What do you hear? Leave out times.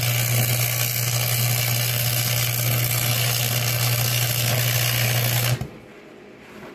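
Stick (arc) welding.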